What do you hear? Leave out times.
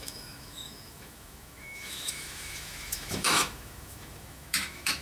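Metal clanks and clicks of hand tools and valve-spring parts on a Harley-Davidson panhead cylinder head while valve springs are compressed and keepers fitted.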